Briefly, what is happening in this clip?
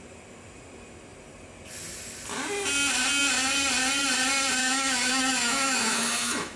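Robotic MIG welding arc on aluminium radiator stock.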